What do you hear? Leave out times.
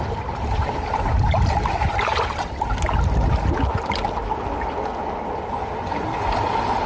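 Shallow seawater lapping and trickling among shoreline rocks.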